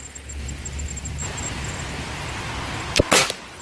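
One shot from a Crosman Phantom .177 spring-piston air rifle about three seconds in: two sharp cracks a split second apart, the shot's report and the pellet striking the paper-plate target, the second louder.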